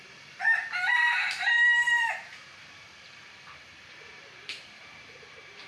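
A rooster crowing once, a cock-a-doodle-doo of a few joined syllables ending in a long held note, lasting about two seconds from about half a second in.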